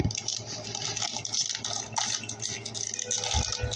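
Foil booster pack wrapper crinkling and crackling steadily as it is handled in the hand.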